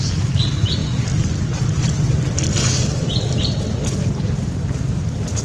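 A bird gives a pair of short, high chirps twice, about three seconds apart, over a steady low hum, with a few brief rustles.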